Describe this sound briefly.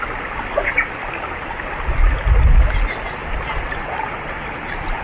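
Steady rush of the Jemez River, a shallow freestone trout stream, running over rocks. Uneven low rumbles of wind hitting the microphone come and go, and short, rapid chirping trills sound several times.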